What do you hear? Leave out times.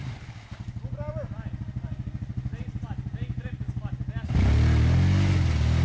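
Quad bike (ATV) engine held at high revs while its wheels spin in deep mud, the machine bogged down.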